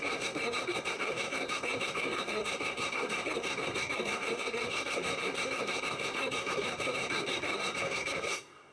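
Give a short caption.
A small file rasping across the steel spine of a knife clamped in a vise, in quick short strokes that cut decorative notches, with a steady ringing tone under the scraping. It comes in runs broken by short pauses.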